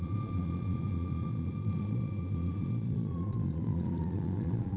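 Jet airliner cabin noise on final approach: a steady low rumble of engine and air noise under a high engine whine. About three seconds in, the whine starts to fall in pitch as the engines spool down.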